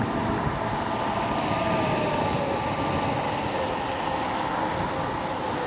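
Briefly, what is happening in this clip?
Steady rushing wind and road noise of a Kaabo Wolf King GT dual-motor electric scooter at speed, with thin motor whines that glide up and down in pitch as the speed changes.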